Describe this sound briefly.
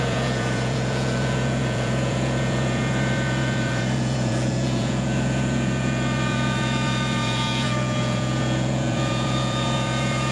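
Compact tractor engine running steadily while the tractor is driven slowly up onto a trailer; its hydraulics have failed, leaving it with no power steering.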